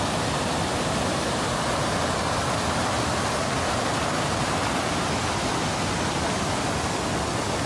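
Muddy river in flood after days of heavy rain, rushing over a rocky drop in a steady, loud rush of water.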